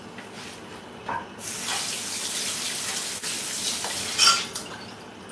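Kitchen tap running into a stainless steel sink for about three seconds while hands are rinsed under it. A knock sounds just before the water starts, and a louder knock comes near the end as it stops.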